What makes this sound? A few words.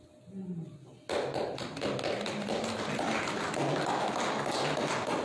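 applause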